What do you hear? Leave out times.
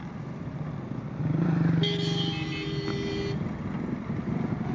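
A steady low rumble.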